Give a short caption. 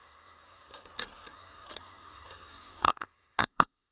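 A bird pecking at a security camera's housing.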